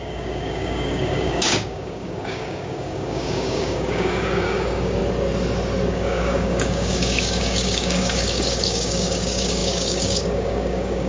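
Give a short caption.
Metro-North M8 railcar toilet flushing.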